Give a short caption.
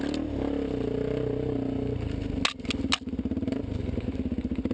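Dirt bike engine running on a trail ride, its pitch rising and falling with the throttle, heard from a camera mounted on the moving bike.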